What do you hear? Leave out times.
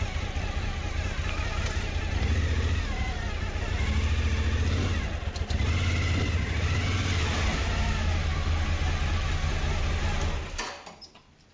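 2014 Suzuki V-Strom DL1000's V-twin engine running, revs rising and falling under the throttle.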